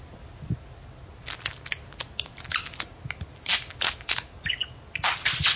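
Budgerigar chattering: after a quiet start, from about a second in, a run of short, scratchy chirps and clicks, the loudest near the end.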